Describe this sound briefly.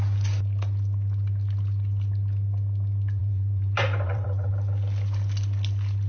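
Wooden spoon stirring cabbage in an enamelled cast-iron pot and cream being poured in.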